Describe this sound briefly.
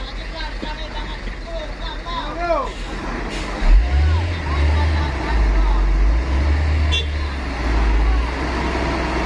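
Heavy diesel truck engine working hard under load while a loaded dump truck is hauled out of deep mud on a tow rope.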